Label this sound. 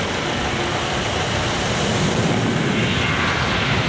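jet airliner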